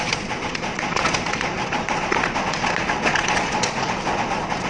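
Plastic wrapper on a box of cheese portions being torn open and peeled off by hand, crinkling in a dense run of crackles, loudest right at the start.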